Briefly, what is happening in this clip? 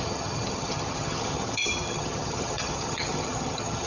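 Metal measuring cup scooping and tapping in a small bowl of brown sugar: a handful of light scattered clicks.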